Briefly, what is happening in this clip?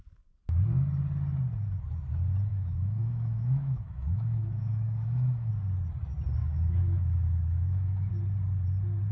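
Off-road race pre-runner truck driving fast on a desert dirt track, its engine running hard under wind and road noise.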